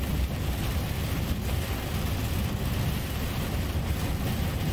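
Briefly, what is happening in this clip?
Steady noise inside a moving truck's cab in rain: a constant deep engine and road drone with the hiss of rain on the cab.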